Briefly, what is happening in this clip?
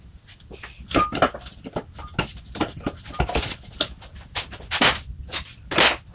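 Irregular metallic clicks, knocks and clatter of hand tools and parts being handled during engine reassembly.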